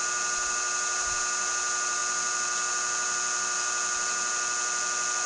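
Steady electrical hum with several fixed high-pitched tones over a hiss, unchanging throughout.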